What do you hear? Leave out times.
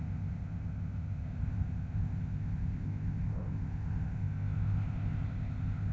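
Motor vehicle engines running with a steady low rumble.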